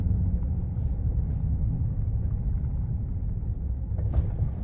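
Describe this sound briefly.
Pickup truck driving slowly, a steady low engine and road rumble heard from inside the cab.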